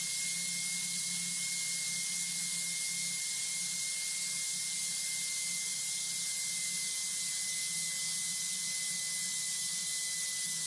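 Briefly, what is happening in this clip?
Steady cabin noise of a single-engine light plane on final approach to landing: engine, propeller and airflow, with a thin whine that slowly drops in pitch.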